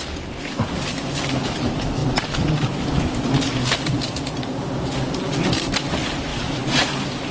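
Leaves and palm fronds rustling and crackling as they are handled, in irregular sharp crackles over a steady low rumble.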